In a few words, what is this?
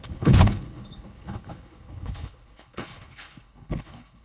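door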